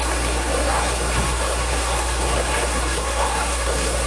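Ground taco meat simmering in its juices in a pot on an electric stove, over a steady low hum.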